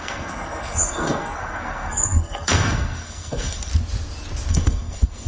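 Handling noise as a cardboard parcel is picked up and moved about: uneven low bumping and rubbing, with a few knocks and one sharp knock about two and a half seconds in.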